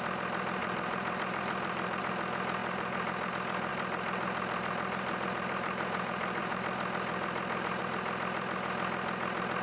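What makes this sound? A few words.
diesel engine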